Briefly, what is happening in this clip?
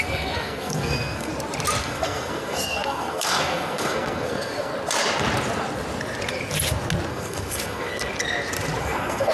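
Sports-hall ambience between badminton rallies: indistinct voices with scattered sharp knocks and thuds, about six over the stretch, in a large reverberant hall.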